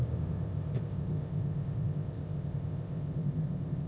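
A low, steady hum with no speech, its tone shifting slightly about a second in.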